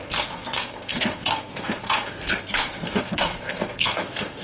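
Hands kneading a large batch of bread dough hard and fast in an earthenware bowl: a quick, uneven run of slaps and thuds, about two a second.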